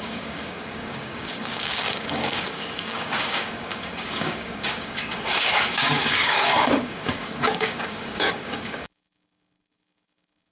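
Plastic cling wrap crinkling as it is peeled off a metal loaf pan, then the pan's steel lid scraping and clanking as it is slid shut about five and a half seconds in, with a few lighter clicks after.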